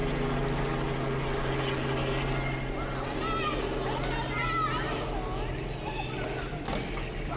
Willem Buytewechstraat, Rotterdam, Netherlands - Kids skateboarding
A group of kids practices skateboarding on the small football pitch. A helicopter and a plane join the soundscape too. The architecture of this location creates a reverberant acoustic that seems to amplify the sounds. The recording was made using Uši Pro pair and zoom H8.
Zuid-Holland, Nederland, 3 June 2022, 13:00